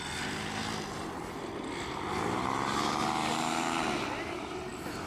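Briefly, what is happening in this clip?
Paramotor engines and propellers flying low past, the engine note swelling and its pitch bending as each one passes.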